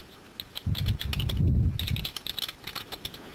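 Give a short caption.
Typing on a computer keyboard: irregular runs of key clicks. Dull low bumps come now and then between the runs.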